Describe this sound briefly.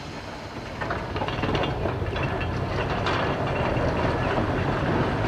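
Vintage Fremantle Municipal Tramways electric tram no. 29 running slowly along its rails, a low rumble that grows louder as it approaches, with wheel clicks over the track.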